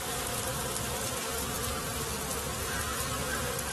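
Honey bees in an open nuc box humming steadily, the massed wingbeats of a crowded colony on its frames.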